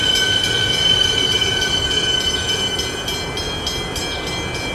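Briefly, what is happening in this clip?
Siemens electric multiple-unit commuter train pulling in alongside the platform and slowing to a stop, a low rumble with a steady high whine of several tones over it.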